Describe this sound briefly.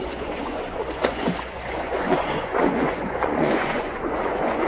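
River water splashing and sloshing as several people wade and swim through it.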